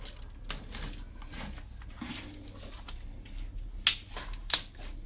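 Kitchen knife cutting and slitting the plastic wrapping on a pack of bar soap, the wrapper rustling and crinkling. There are several sharp clicks, the loudest two about three and a half and four and a half seconds in.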